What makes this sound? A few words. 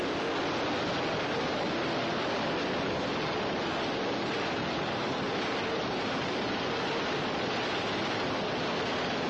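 motorcycle engines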